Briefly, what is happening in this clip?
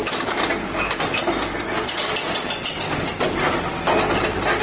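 Hydraulic breaker on a Cat backhoe loader hammering rapidly at brick and concrete rubble over the machine's running diesel engine.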